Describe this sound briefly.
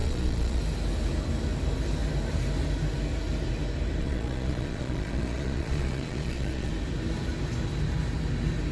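Several diesel-electric freight locomotives, among them an EMD SD70ACU, passing close by under power: a deep, steady engine drone over steel wheels rolling on the rails.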